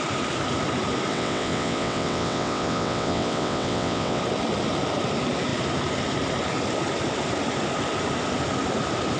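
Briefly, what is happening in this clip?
Rushing river water pouring over and between rocks: a steady, even roar of white water.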